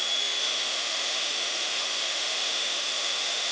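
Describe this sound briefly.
Electric hand mixer running fast with a cardboard paper towel roll on its whisk attachment, winding yarn: a steady motor hum with a high whine.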